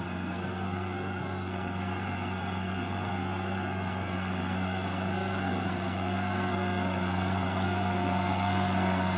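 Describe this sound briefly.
Compact farm tractor's diesel engine running steadily under load while tilling wet paddy soil, growing louder as it comes closer.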